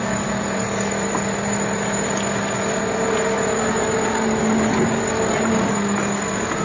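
Pile-driving rig's engine running steadily with a faint high whine while the rig hoists a pile; no hammer blows. A loud rushing noise lasting about a second comes near the end.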